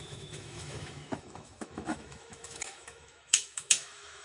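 Desoldering pump worked on a printer power-supply circuit board while the faulty capacitor and MOSFET are removed: small clicks and taps of handling, then two sharp snaps about three and a half seconds in.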